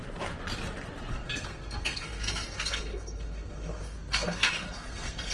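Irregular small clinks, clicks and crunches of broken earthquake rubble being shifted and stepped on, strongest a little after three and a half seconds in, over a low steady hum.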